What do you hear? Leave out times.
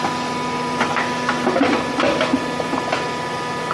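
Hydraulic drum crusher.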